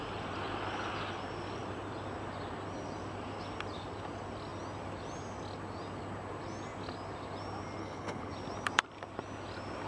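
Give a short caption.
Outdoor ambience.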